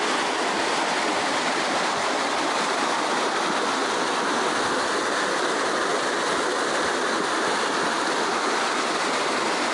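Mountain stream cascading over rocks: a steady rush of water.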